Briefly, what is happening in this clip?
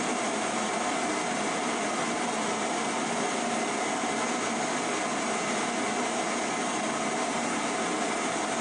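Vacuum cleaner motor hum mixed with white noise, running steady and unchanging as one continuous hiss with a faint whine in it.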